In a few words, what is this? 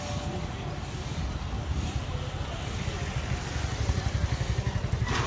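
engine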